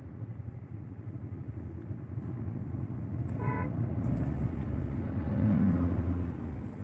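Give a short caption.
Steady engine and road rumble heard from inside a moving car's cabin.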